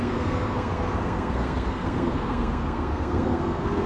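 Steady rush of wind and road noise while riding through city traffic, with the hum of surrounding vehicles.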